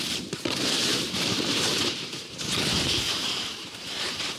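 Line Sakana skis scraping and hissing over hard, bumpy, ungroomed snow, swelling and fading with each turn.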